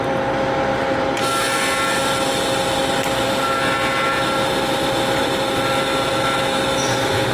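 TIG welding arc on thin-wall titanium tubing, run without pulse at about 60 amps. It starts suddenly about a second in and carries on as a steady hiss, with one sharp click a couple of seconds later, over a steady hum of shop machinery.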